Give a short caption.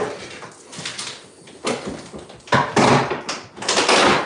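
Irregular handling noise as toy packaging is opened by hand.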